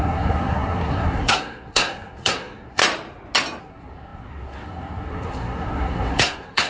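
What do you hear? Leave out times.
Steel square tubing clanging as it is struck with a hand tool to knock loose a freshly cut-out section.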